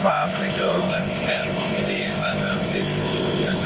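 Steady drone of an intercity coach bus heard from inside the passenger cabin, a constant low hum with a steady whine above it. Brief background voices come in between about half a second and a second in.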